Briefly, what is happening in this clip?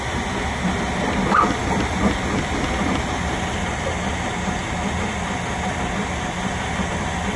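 Prusa XL 3D printer running quietly while printing its first layer: a steady soft hum of the printhead's motors and cooling fan.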